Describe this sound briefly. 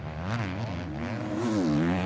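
250cc four-stroke motocross bikes revving hard as they pass one after another, the engine pitch rising and falling with each throttle opening and gear change. About five bikes go by.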